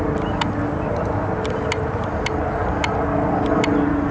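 Helicopter flying past at a distance: a steady drone with a low hum, with a scatter of short high clicks over it.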